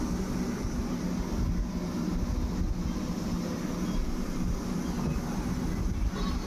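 A steady, low mechanical rumble with a hum, even in level.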